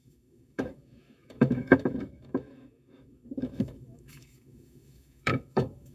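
A wooden cutting board and then a knife are set down on a wooden table, giving a string of separate knocks and clatters. The two sharpest knocks come close together near the end.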